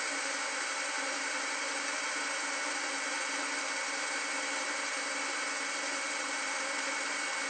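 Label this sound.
electric pump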